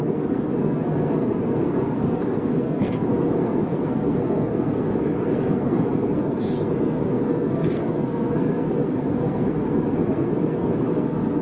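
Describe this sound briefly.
Steady in-flight cabin noise of an Airbus A320 during descent: an even, unchanging rush heard from a window seat.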